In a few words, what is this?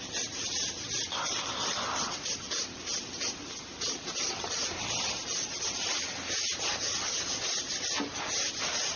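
pencil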